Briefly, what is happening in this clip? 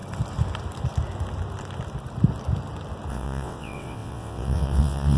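Footsteps rustling and crackling through dry leaf litter, with low rumbling thumps of handling and wind on the microphone.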